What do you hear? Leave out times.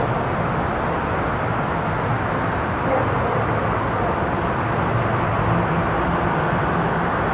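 Crickets chirping in a fast, even pulse over a steady low rumble with faint, slowly drifting hums.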